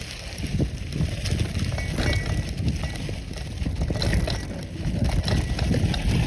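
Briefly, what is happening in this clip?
Bicycle riding fast over a dirt trail strewn with dry leaves: the tyres make a continuous low rumble and crunch, and there are scattered clicks and rattles over the bumps.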